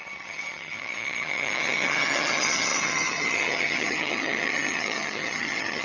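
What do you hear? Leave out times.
Freight train of container wagons hauled by an EF210 electric locomotive passing close by. The wheels rumble on the rails under a steady high tone.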